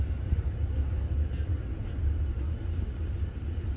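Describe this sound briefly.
Long freight train of covered hopper wagons rolling past at close range: a steady low rumble with scattered clicks and knocks, growing slowly quieter.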